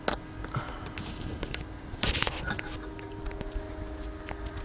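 Handling noise from a camera being lifted off its mount and carried: scattered clicks and rustles, with a louder rustling scrape a little over two seconds in, over a faint steady hum.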